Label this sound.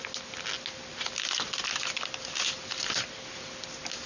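plastic bag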